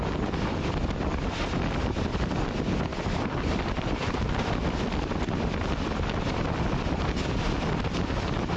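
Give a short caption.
Steady, heavy wind buffeting on the microphone, held out of the window of a moving passenger train, over the train's continuous running noise.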